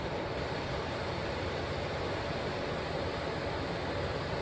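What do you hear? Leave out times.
Steady cabin noise aboard a B-52H Stratofortress in flight: an even, unchanging rush of its TF33 turbofan engines and slipstream.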